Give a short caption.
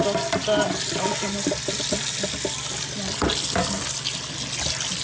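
Cold tap water running steadily from the spout of a faucet-mounted water filter into a stainless steel sink.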